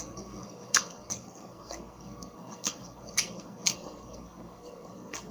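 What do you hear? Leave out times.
Close-miked chewing of a mouthful of butter garlic shrimp: irregular sharp wet clicks and smacks of the mouth.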